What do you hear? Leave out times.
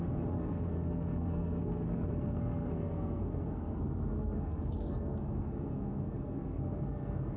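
Interior drive noise of a Dacia Duster 4x4 cruising: a steady low engine hum mixed with tyre and road rumble, the engine note drifting slightly in pitch with no sharp changes.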